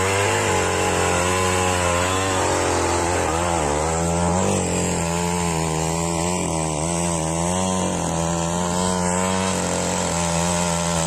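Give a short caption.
Small engine of a walk-behind mini tiller (power weeder) running steadily while its tines churn the soil between crop rows.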